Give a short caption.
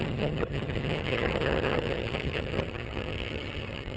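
Mountain bike riding over a snowy track: wind rushing over the microphone and tyres running through snow.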